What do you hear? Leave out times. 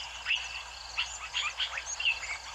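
A dense chorus of frogs calling in short, rapidly repeated notes.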